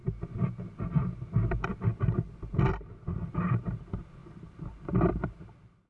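Wind buffeting a camera microphone in flight under a tandem paraglider: an irregular, gusty low rumble with sharper blasts, fading out about five and a half seconds in.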